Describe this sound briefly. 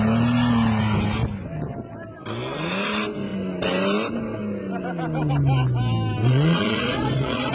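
Off-road SUV engine revving hard on a steep dirt hill climb.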